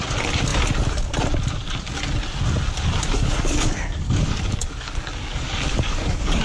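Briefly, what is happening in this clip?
Mountain bike ridden over rocks and boulders: a steady rumble of wind on the microphone, with tyres crunching on rock and dirt and frequent clicks and clunks from the bike as it rattles through the rough ground.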